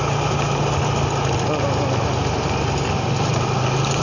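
Motorcycle engine running steadily at an even speed while riding, with road and wind noise.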